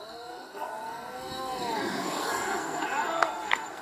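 Radio-controlled model jet making a low fly-past: a whine that rises and then falls in pitch, with a rushing noise that swells and is loudest about two seconds in. A few sharp clicks and brief voices near the end.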